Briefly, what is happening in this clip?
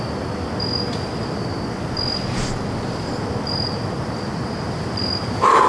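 Crickets chirping steadily in a high, pulsing trill.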